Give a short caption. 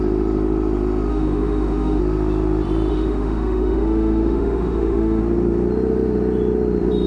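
Kawasaki Ninja H2's supercharged inline-four engine running under the rider at low speed in traffic.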